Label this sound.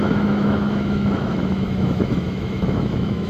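quad bike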